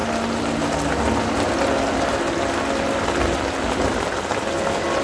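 Creamy sauce with gambas simmering and bubbling in a pan as it reduces and thickens: a faint, steady patter of small pops.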